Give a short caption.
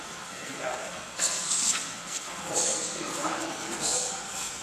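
Indistinct voices talking in a large, echoing room.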